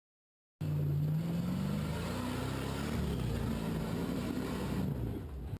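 Rock crawler buggy's engine revving hard under load as it climbs a rock ledge with wheelspin, its pitch rising and then wavering. The sound starts suddenly about a second in and cuts off abruptly just before the end.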